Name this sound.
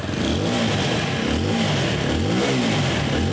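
motorcycle engine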